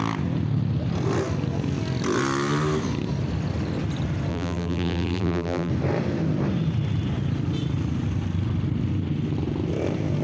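Several motorcycle engines running in a busy street, with one bike revving briefly about two seconds in.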